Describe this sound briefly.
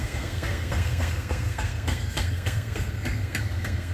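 Union Pacific double-stack intermodal freight train rolling past, a steady low rumble of the cars.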